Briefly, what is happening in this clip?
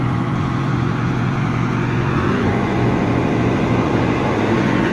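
Fire truck engine running its water pump steadily.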